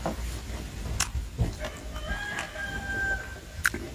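A rooster crowing once, a single pitched call of a little over a second starting about halfway through. Underneath are a few short, sharp clicks and smacks of someone eating with their fingers.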